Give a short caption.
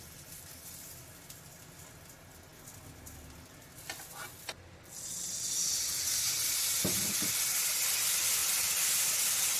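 Food sizzling as it cooks.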